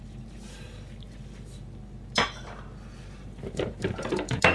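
Plates and dishes being handled on a stainless steel kitchen counter: one sharp clatter a little over two seconds in, then a quick run of clinks and knocks near the end.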